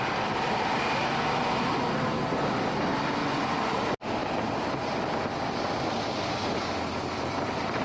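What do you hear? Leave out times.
UTV driving off-road, its engine and the ride making a steady, dense rumble.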